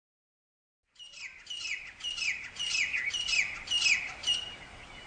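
A bird calling in a quick series of short, downward-sweeping notes, about three a second, starting about a second in after a silent start.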